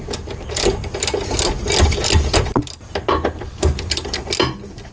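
Hand ratchet wrench clicking in a rapid, uneven run of clicks as a 17 mm brake caliper bracket bolt is loosened and backed out. The clicking stops near the end.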